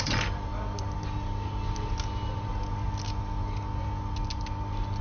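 The shattered display glass of a Samsung Galaxy J2 cracks and snaps as it is prised and pressed off the phone's frame. There is one sharp crack about a quarter second in, then scattered small ticks, over a steady low hum.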